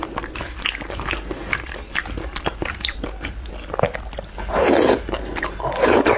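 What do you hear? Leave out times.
Close-miked eating of saucy noodles: steady chewing and wet mouth sounds.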